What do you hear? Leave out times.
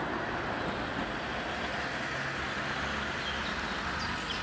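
City street sound of traffic and trams running past, with birds chirping throughout.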